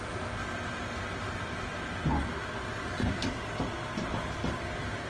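Baking tray sliding into an oven on its metal rack and the oven door being pushed shut: a run of clunks and knocks, the loudest about two seconds in, over a steady hum.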